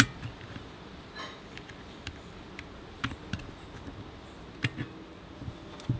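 Scattered sharp clicks and taps as needle-nose pliers work the return springs and shoes on a scooter's front drum-brake panel, the loudest click just after the start.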